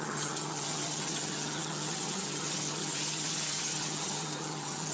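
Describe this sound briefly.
A small engine idling, giving a steady low hum that does not change in pitch or level, with a light hiss above it.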